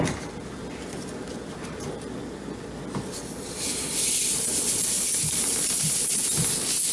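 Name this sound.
chewing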